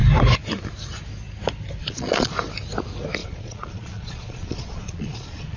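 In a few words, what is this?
monkey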